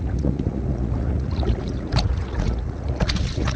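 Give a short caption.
Wind buffeting the microphone in a steady low rumble, with water slapping against a kayak hull and scattered light knocks.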